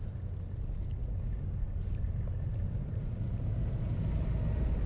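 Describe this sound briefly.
Wind buffeting the microphone in a steady low rumble, with a van approaching on a snowy lane.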